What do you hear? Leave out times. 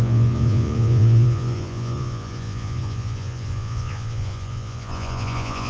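Small-scale garden railway trains running on their track, in several short clips.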